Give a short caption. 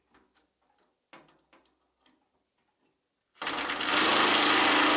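Cordless drill driving screws through a wooden cleat into a steel cabinet.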